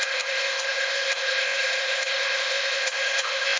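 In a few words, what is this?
MDF panel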